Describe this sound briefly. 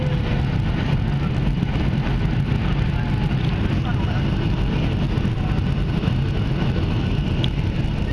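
Steady low roar of a Boeing 757 in flight, engines and rushing air heard from inside the passenger cabin on final approach.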